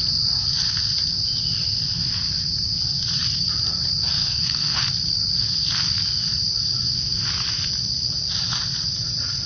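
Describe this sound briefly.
Insects trilling in one steady high-pitched drone, with scattered light clicks and rustles.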